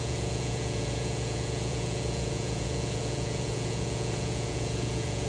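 Dental office air compressor running with a steady mechanical hum and hiss, unchanging throughout.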